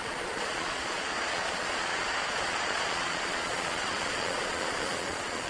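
Steady rushing air noise on a camera carried by a flying RC plane, with faint steady high-pitched tones above it.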